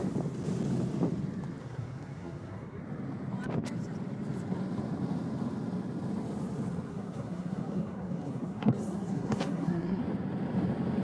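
Steady low road and engine rumble heard inside a car's cabin while driving at highway speed, with a few brief sharp knocks.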